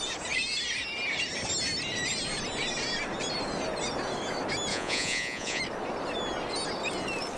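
A flock of gulls calling, many short high cries overlapping one another, over the steady rush of ocean surf.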